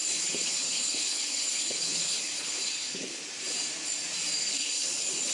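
Stainless steel colloid mill (peanut butter grinder) running, its electric motor and grinding rotor giving a loud, steady high-pitched whine over a hiss.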